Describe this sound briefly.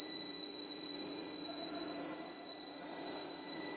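Medium-frequency induction heating furnace running under load while heating steel bars: a loud, steady high-pitched whine with fainter related tones above and below it and a lower steady hum beneath, with brief rushes of noise now and then.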